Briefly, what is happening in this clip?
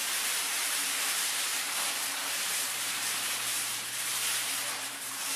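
Steady loud rushing hiss with a faint low hum underneath, without clear footfalls or other distinct events.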